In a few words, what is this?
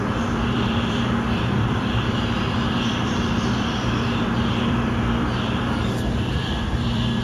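machine hum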